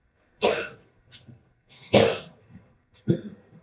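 A person coughing three times: about half a second in, again near the middle (the loudest), and a shorter one near the end.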